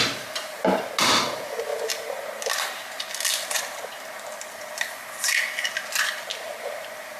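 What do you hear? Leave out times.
Scattered light clicks and knocks of food being prepared in a ceramic bowl, including an egg tapped and cracked open.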